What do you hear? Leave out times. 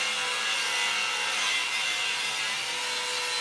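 Handheld angle grinder grinding metal: a steady, harsh grinding with a wavering pitch.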